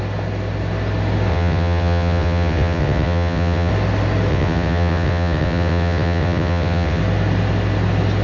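Steady low mechanical hum of a running machine, getting a little louder about a second in.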